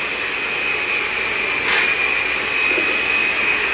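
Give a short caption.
Power polisher spinning an airway buff.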